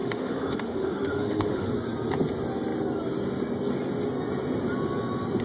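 Steady road and engine noise inside a moving car's cabin, with a few light clicks.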